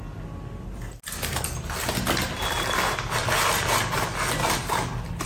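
Food being emptied out of paper and cardboard packaging onto a wire rack: rice shaken from a paper bucket, then fried chicken pieces tipped from a cardboard box, with crinkly rustling of the packaging. The sound cuts out briefly about a second in, and the rustling is busiest in the second half.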